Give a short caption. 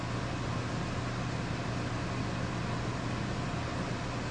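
Steady electric hum of a running motor or fan in a machine shop.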